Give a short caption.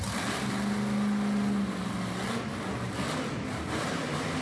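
Monster truck's supercharged V8 engine revving hard as the truck throttles up and down, the pitch rising and falling.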